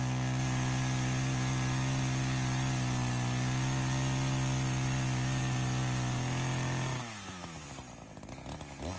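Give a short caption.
Echo CS-590 two-stroke chainsaw, brand new and being broken in, cutting log rounds. It runs at steady high revs.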